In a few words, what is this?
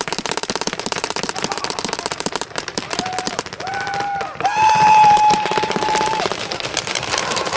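paintball marker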